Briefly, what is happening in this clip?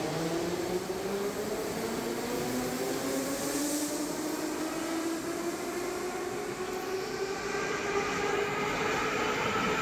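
Ezh3 metro train pulling out of an underground station, its traction motors whining higher and higher in pitch as it gathers speed over the rumble of wheels on rail.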